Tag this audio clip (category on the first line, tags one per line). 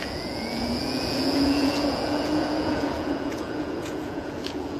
Sound effects > Vehicles
field-recording
Tampere
tram